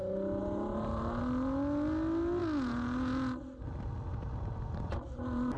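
The 2017 Ford GT's twin-turbo V6 accelerating hard. Its note climbs steadily for about two seconds, drops sharply about two and a half seconds in and holds, then falls away about three and a half seconds in as the throttle eases.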